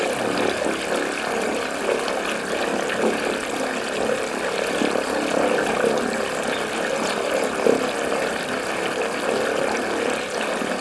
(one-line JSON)
{"title": "phasing water drain Tomar, Portugal", "date": "2013-04-15 08:48:00", "description": "a small under water channel brings water into a fountain", "latitude": "39.60", "longitude": "-8.42", "altitude": "133", "timezone": "Europe/Lisbon"}